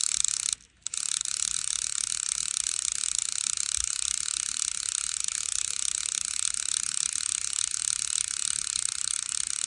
This is the sound of me reeling in a Orvis fly fishing reel